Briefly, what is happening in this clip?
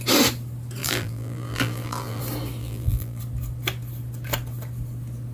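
Close-up hand-work sounds from a loudspeaker dust-cap repair.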